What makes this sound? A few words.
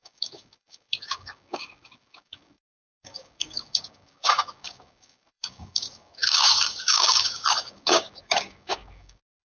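cracker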